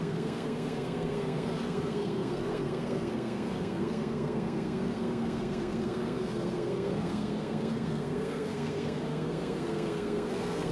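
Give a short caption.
Several sprintcars' V8 engines running at racing speed on a dirt oval, their pitch rising and falling as the cars power through the turns and pass by.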